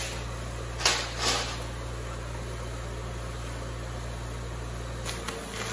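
Stick welding arc struck near the end with a razor blade clamped in the electrode holder as an improvised rod; the thin blade is consumed almost instantly. Before it, a steady hum and a few brief knocks and rustles in the first two seconds.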